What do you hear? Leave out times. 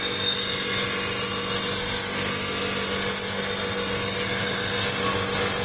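Bench grinder motor running with a wire wheel brush scrubbing rust off a steel cleaver blade pressed against it: a steady hiss of wire on metal over the motor's hum.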